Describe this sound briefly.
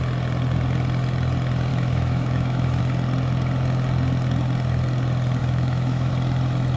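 1980s Allis-Chalmers T816 garden tractor running steadily while mowing, with its 48-inch mower deck engaged.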